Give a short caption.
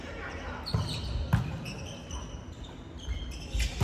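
Indoor volleyball play: the ball being struck and landing gives sharp thumps at intervals, and players' voices call out. All of it echoes in a large gym hall.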